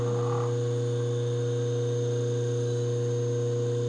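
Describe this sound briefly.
Machine-tool spindle motor running steadily with a whine while drilling a steel sprocket.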